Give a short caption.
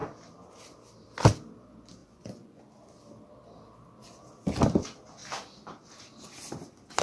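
Books and paper being handled: about seven sharp knocks at irregular intervals, with soft paper rustle between them.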